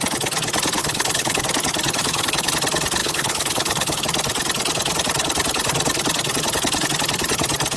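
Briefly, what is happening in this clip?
Antique treadle sewing machine stitching fast, a steady rapid run of needle strokes as it embroiders.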